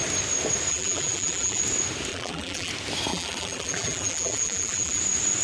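A thin, high-pitched steady whine, heard twice for about three seconds each with a short break between, over a steady outdoor hiss and a few light knocks.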